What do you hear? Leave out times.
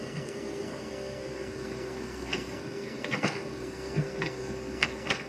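Komatsu PC75UU mini excavator's diesel engine and hydraulics running with a steady hum while it digs, broken by irregular sharp clanks and knocks from the bucket and arm working through dirt and stones.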